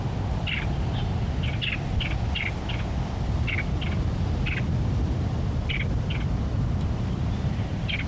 南田村, Daren Township - Birdsong
Birdsong, In windbreaks, The weather is very hot
Zoom H2n MS +XY
Taitung County, Taiwan, 5 September 2014, 13:52